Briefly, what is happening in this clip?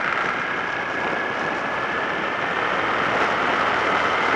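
Suzuki SV650S V-twin engine pulling through a gear as the motorcycle gains speed, its whine rising slowly in pitch, with road and wind noise on the bike-mounted camera growing louder as it goes.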